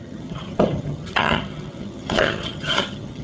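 Knife cutting a piece of fresh ginger on a wooden chopping board: a handful of sharp knocks at uneven spacing, roughly one a second.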